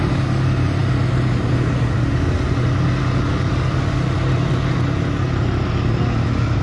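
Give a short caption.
ATV (quad bike) engine running steadily under way on a dirt track, heard from the rider's own machine.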